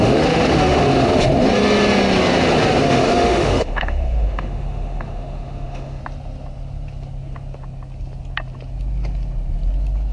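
BMW E46 328i's 2.8-litre straight-six revved several times, in rising and falling blips. About four seconds in, it gives way to a quieter, steady low engine note with a few small clicks as the car drives off at low revs, growing a little louder near the end.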